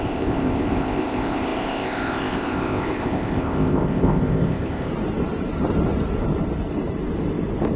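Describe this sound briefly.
Steady running rumble of a passenger train's coaches rolling on the track, heard at an open coach door, with wind buffeting the microphone.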